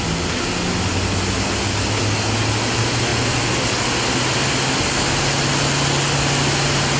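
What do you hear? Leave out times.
Hyundai Starex CRDi diesel engine running at a steady speed on a hub dynamometer, a low steady hum under a loud rushing noise.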